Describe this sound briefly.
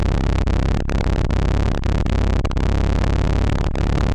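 Loud, steady rushing noise, near full level and distorted, broken by a few brief dropouts.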